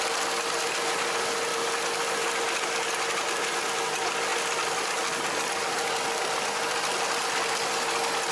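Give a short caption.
Farm tractor's diesel engine running steadily as the tractor drives a rear-mounted Kobashi rotary implement, heard close up. It makes a constant drone with a steady whine that does not change.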